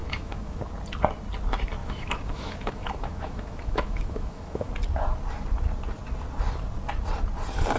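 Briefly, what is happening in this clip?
Close-miked chewing and biting of a mouthful of meat and vegetables over rice, with many short wet clicks and smacks and a few longer breaths or slurps, over a steady low rumble.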